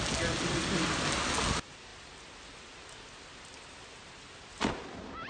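Heavy rain pouring down on a street and splashing through standing water. About one and a half seconds in it gives way to a quieter outdoor hush. About four and a half seconds in, a sudden sharp thunderclap from a close lightning strike breaks it, followed by a short, high, rising shriek.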